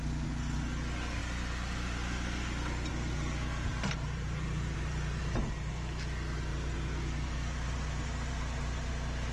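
Steady low drone of an engine or motor running without change, with two sharp clicks about three and a half and five and a half seconds in.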